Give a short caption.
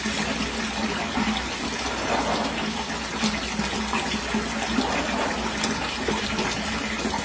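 Water pouring steadily from bamboo spouts and splashing onto a capybara's back and the wet stone floor, a continuous rush.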